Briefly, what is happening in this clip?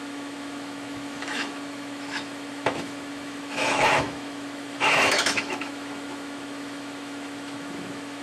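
Steady hum from a TIG welding setup, with scattered sharp metallic knocks and clatter from mild steel pieces being handled on the welding table.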